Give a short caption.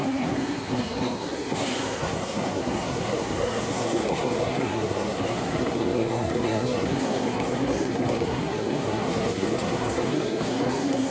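Meitetsu 6800-series electric train, two units coupled, running through a station platform. Its motor whine falls in pitch as it slows.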